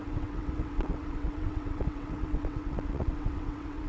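Steady background hum: one constant tone over a low rumble, with a few faint clicks.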